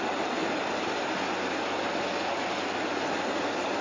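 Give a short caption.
Steady, loud din of quarry machinery: a tracked mobile rock crusher and screening plant running while hydraulic excavators feed them stone, with a faint steady whine through it.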